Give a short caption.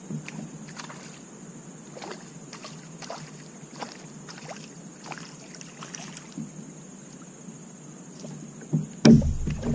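Steady high drone of insects such as crickets.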